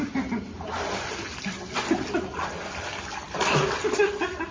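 Water splashing in a pool, with short bits of children's voices and calls mixed in.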